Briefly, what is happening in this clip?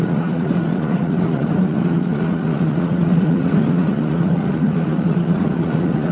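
Steady low rumble and hum of a narrow-gauge steam train.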